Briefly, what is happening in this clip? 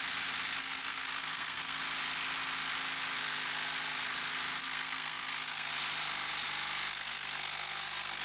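Milwaukee M12 brushed 12-volt impact driver hammering steadily without a break in reverse, backing a long lag screw out of a log.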